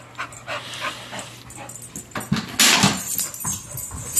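A dog whimpering, with a steady low hum; about three seconds in, a short sharp burst as an iFetch Too automatic ball launcher fires a ball.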